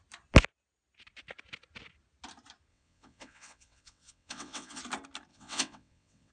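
Mechanical clicks and clunks from hands operating a Technics RS-TR232 double cassette deck. There is a sharp clack about half a second in, then scattered light clicks. Near the end comes a busier run of clicking and rattling as the Deck 2 cassette door and its cassette are handled.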